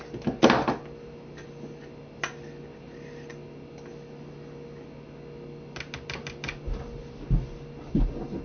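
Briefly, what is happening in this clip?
A metal spoon scraping and clinking against a stainless steel mixing bowl as pie filling is scraped out, mixed with the clicks of a hand-cranked can opener, in irregular clicks and scrapes over a steady low hum.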